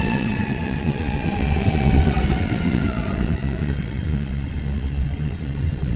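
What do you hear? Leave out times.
JR Shikoku 7200 series electric train slowing as it pulls into a station: wheels rumbling on the rails under a whine that falls steadily in pitch as the train loses speed.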